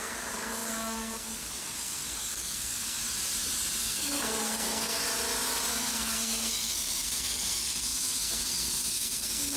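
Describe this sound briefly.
Steam locomotive passing.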